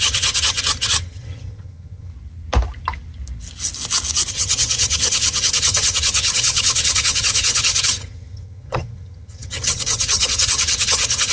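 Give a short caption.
Toothbrush bristles scrubbing a wet, soapy Swiss Army knife, in three bouts of quick back-and-forth strokes with short pauses between them. A single sharp click falls in each of the two pauses.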